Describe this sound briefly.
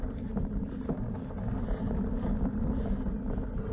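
Wind rushing over a handlebar-mounted camera's microphone on a cyclocross bike, with the tyres rolling over dirt, grass and pavement and scattered rattles and clicks from bumps.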